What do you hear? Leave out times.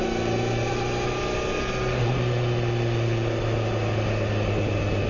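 Kawasaki Z900RS inline-four engine and exhaust on the move.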